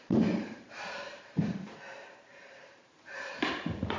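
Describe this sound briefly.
A person doing burpees on a hardwood floor.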